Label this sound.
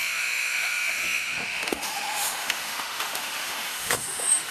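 buzzer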